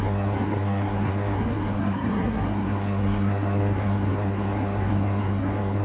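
Steady background hum with an even hiss over it, unchanging throughout, with no distinct events.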